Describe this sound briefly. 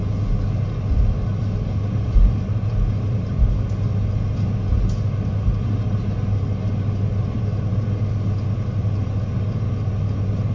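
A steady low mechanical hum.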